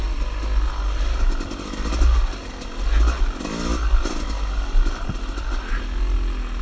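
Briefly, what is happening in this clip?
Dirt bike engine revving up and down as the rider works the throttle and gears, heard from on the bike. A constant low wind rumble sits on the microphone, with occasional clattering knocks from the bike over bumps.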